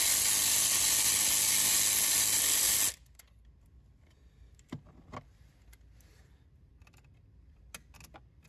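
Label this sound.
ratchet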